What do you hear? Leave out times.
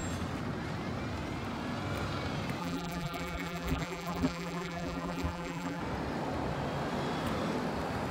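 Steady road traffic noise from a street.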